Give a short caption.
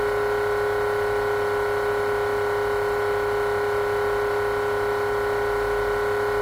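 Steady hum made of several fixed tones, with no change in pitch or level: background noise of the recording setup, such as electrical hum or a computer's whine picked up by the microphone.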